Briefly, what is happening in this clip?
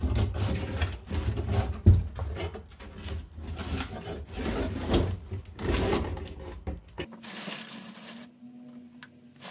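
Hands working plastic fuel and evap line connectors and clips loose on a fuel tank.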